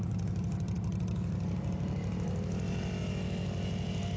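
Off-road vehicle engine running loudly and steadily at close range, with a second, higher engine note wavering in pitch from about halfway through.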